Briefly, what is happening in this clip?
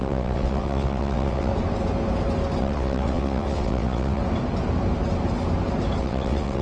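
Scania K320UA articulated bus heard from inside the cabin while under way: a steady engine drone with road and body rumble.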